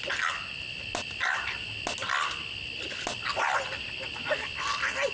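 Night chorus of insects trilling steadily at a high pitch, with sharp clicks about once a second and short croaking frog calls.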